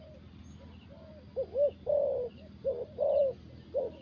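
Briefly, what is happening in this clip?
Spotted dove cooing: repeated low coos in quick groups.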